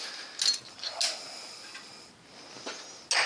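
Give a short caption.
Steel hand tools clinking and clanking against each other and on the studs of a cast-iron Ford flathead V8 block: a string of sharp metal clanks.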